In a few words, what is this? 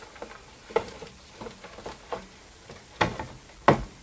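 taps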